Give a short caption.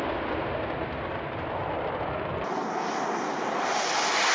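Military aircraft engine noise in a run of separate clips joined by abrupt cuts: jets running loud during low passes and a fighter takeoff. Several clips swell to a peak as the aircraft nears.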